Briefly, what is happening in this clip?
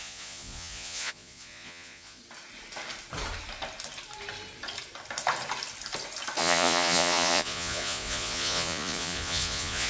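Kitchen tap running onto peeled garden eggs in a plastic colander in the sink as they are rubbed and rinsed by hand.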